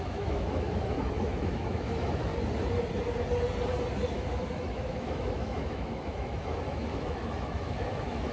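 A Rinkai Line 70-000 series electric train pulling away along the platform: a steady rumble of wheels on the rails, with a motor whine that slowly rises in pitch as it picks up speed, then fades about halfway through.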